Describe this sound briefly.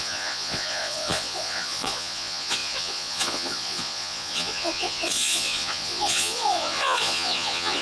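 Chickens clucking and calling.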